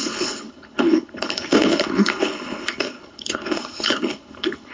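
Someone chewing and crunching a hard sour candy in the mouth: faint, irregular crunches and wet mouth clicks, the sharpest a little under two seconds in.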